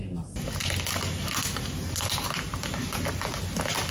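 A plastic candy pouch (Glico Ice no Mi frozen fruit-candy bag) crinkling as it is handled, in quick irregular rustles that start about a second in.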